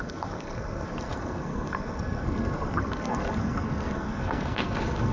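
Steady rush of the West Branch Delaware River's current, water lapping and flowing, with a few faint ticks and one sharper click about four seconds in.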